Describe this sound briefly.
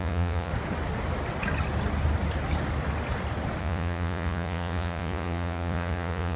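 Steady rush of water from a small waterfall on a slow river, with a few faint high ticks scattered through.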